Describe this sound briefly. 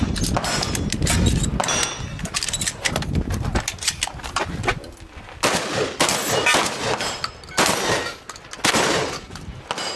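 Many shotgun shots fired in quick strings.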